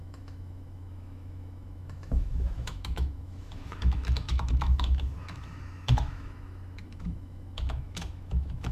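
Computer keyboard typing: irregular keystroke clicks, a few faint ones at first, then busier from about two and a half seconds in, over a low steady hum.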